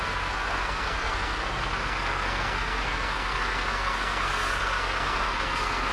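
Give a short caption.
Diesel engine of a Freightliner toterhome truck running at low speed as it rolls up close.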